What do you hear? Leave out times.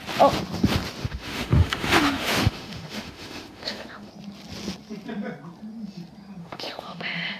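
Handling noise of a phone held close to clothing.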